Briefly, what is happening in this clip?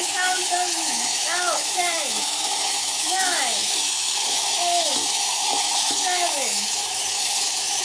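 Small electric motors of toy Hexbug BattleBots whining steadily during a fight.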